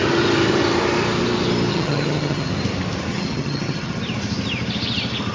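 A motor vehicle's engine running steadily and slowly fading away, as if passing by. A few faint high chirps come about four and a half seconds in.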